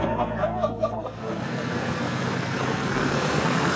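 A high-wing light aircraft's piston engine and propeller running close by, heard as a loud, steady rushing noise that sets in about one and a half seconds in.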